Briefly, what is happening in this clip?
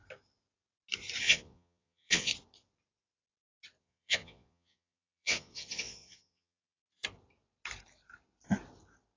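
Handling noises from a DIY candy kit worked on a table: about ten irregular taps, clicks and rustles, with short silences between.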